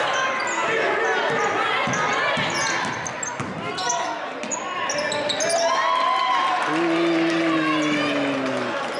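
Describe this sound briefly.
Basketball being dribbled on a hardwood gym floor, with spectators' voices and shouts throughout.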